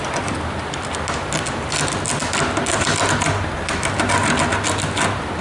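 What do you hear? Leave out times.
Quick, rapid scratching and scrubbing strokes on a radiator core, in two busier spells, as the metal around pinhole leaks is cleaned up before soldering.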